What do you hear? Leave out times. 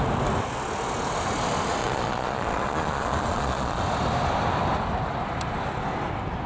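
Jet airliner on approach to land.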